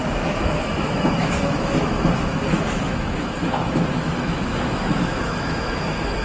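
London Underground Northern line train (1995 tube stock) running past on the track below, a steady noise of its wheels on the rails.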